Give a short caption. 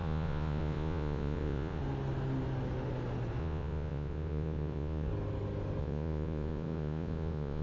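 Honda CB1000R's inline-four engine under way, its pitch rising and falling smoothly as the throttle is rolled on and off.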